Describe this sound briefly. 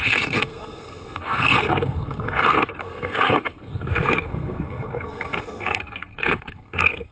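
A scuba diver's regulator breathing underwater, heard from the underwater camera: exhaled bubbles rumble out in repeated bursts over a steady low rush of water.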